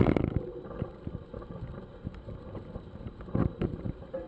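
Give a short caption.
Mountain bike rolling over a loose gravel road: tyres crunching on stones and the handlebar-mounted camera jolting and rattling with every bump, in irregular knocks over a steady low rumble.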